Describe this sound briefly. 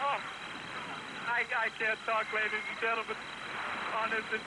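A man's voice speaking in short, uneven bursts over the hiss and noise of an old recording, with a faint steady high whistle underneath.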